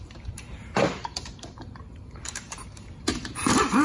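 Small clicks and taps of hands working the connectors and solenoids on a 4L60E automatic transmission's valve body, with one sharp knock about a second in and a louder metallic clatter near the end.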